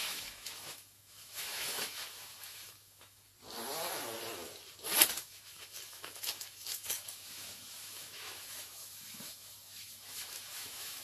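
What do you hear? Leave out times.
Shiny nylon down coat rustling as it is handled.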